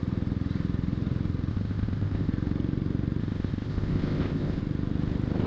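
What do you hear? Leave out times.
Motorcycle engine running steadily under way, heard from the rider's seat.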